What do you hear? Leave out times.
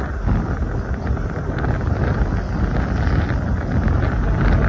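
Wind rumbling on the microphone over outdoor ambience, steady throughout.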